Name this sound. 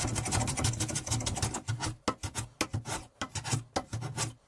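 hand plane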